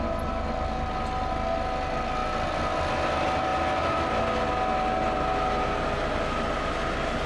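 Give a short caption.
Diesel road rollers working a road bed, engines running steadily under load.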